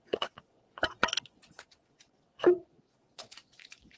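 Metal rings being handled, clicking against each other and against long fingernails: a handful of short, sharp clicks, the loudest nearly three seconds in.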